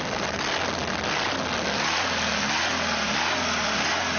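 Diesel engine of a mini tractor puller running loud just after a cold start, revved up and down again and again through its open vertical exhaust stack.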